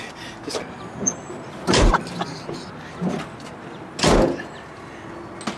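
A sticking car door being yanked at its handle: two loud clunks about two and a half seconds apart, the second the louder, with small clicks of the handle between.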